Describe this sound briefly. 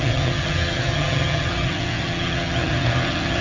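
Side-by-side UTV engine running under way, heard from the driver's seat. The note rises and falls with the throttle.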